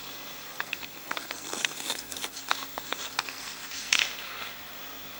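Ice hockey player skating and handling pucks: skate blades scraping the ice and scattered clicks of stick on puck, with a louder scrape about four seconds in.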